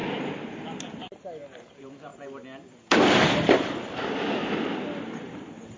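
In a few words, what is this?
rifle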